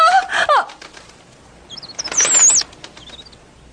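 Bird calls: a gliding call in the first second, then a short, very high warbling chirp about two and a half seconds in.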